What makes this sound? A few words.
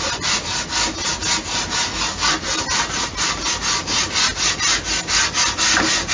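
chalk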